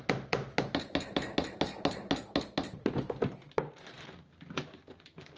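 Rapid, even rasping strokes of a hand saw blade cutting through a plastic keg cap held in a vise, about five strokes a second. They stop near three and a half seconds in, and softer rustling of plastic and foil follows as the cap and inner bag are handled.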